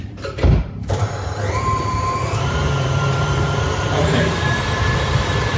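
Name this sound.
stand mixer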